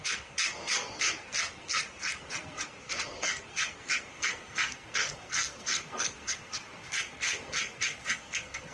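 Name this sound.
razor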